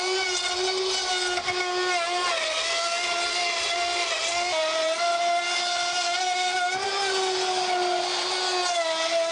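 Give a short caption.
Electric handheld router running at high speed in a router sled, cutting across a wide wooden panel to flatten it; its whine dips and recovers slightly as the bit takes load.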